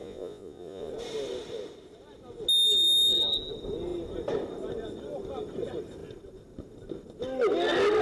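A sports whistle blown once, a steady high blast lasting just under a second, about two and a half seconds in. Players' shouting runs around it.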